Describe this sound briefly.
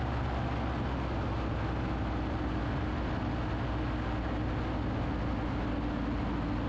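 Powered parachute's engine running steadily in flight behind the pilot.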